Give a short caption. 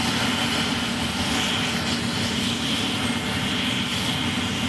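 Loud, steady drone of a Navy LCAC hovercraft's gas turbines and ducted propellers running, with a strong constant hum under a higher whine.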